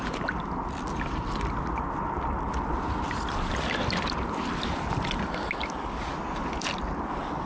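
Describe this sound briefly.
Spinning fishing reel being cranked, a steady whir with small scattered clicks, as a crankbait is retrieved.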